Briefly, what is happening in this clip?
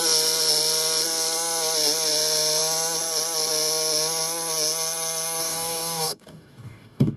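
Cordless drill running under load in long spells as it drives screws into the beam timber, its motor pitch wavering and stepping up and down. Short knocks come in between, and the sound is cut off abruptly several times.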